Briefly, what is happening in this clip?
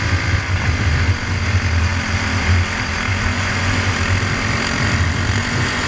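Briggs & Stratton Animal single-cylinder four-stroke kart engine running hard at racing speed, heard on board.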